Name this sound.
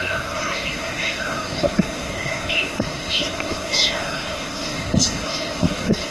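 parakeet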